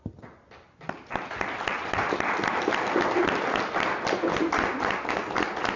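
Audience applauding: a few scattered claps at first, then full applause from about a second in, thinning near the end.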